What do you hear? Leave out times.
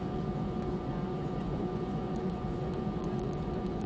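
Airbus A320 jet engines running steadily, heard from inside the passenger cabin: a constant rumble with steady whining tones on top.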